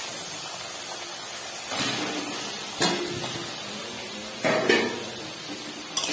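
Spice paste sizzling in a karahi while fried potato chunks are tipped in and stirred with a spatula, giving a few sharp knocks and clatters against the pan over the steady sizzle.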